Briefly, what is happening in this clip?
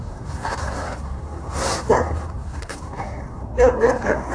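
Irregular clanks and knocks of metal as the old steering linkage, the center link with its tie rods, is worked loose and pulled out from under the front end of a 1995 Nissan D21 pickup.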